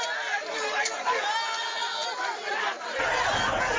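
A crowd of protesters shouting and clamouring, with many voices overlapping. About three seconds in, the sound cuts abruptly to a fuller, lower crowd din.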